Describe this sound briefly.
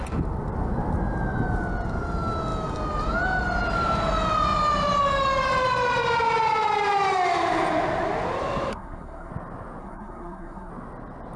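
Emergency-vehicle sirens wailing over road traffic noise.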